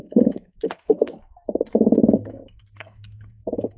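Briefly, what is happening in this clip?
Croakers calling underwater, picked up by hydrophones.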